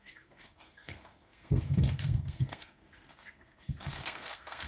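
Thin plastic bag crackling and rustling as a hand rummages in it for a potato, from about three and a half seconds in. Before that, faint light scraping of a knife peeling a potato, and a short dull thump about one and a half seconds in.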